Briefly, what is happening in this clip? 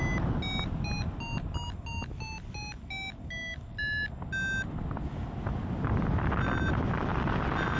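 Paragliding variometer sounding its climb tone.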